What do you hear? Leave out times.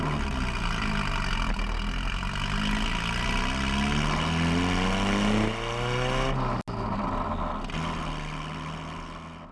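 Exhaust of a turbocharged Datsun 240Z, picked up close to the tailpipe, as the engine revs up and down several times.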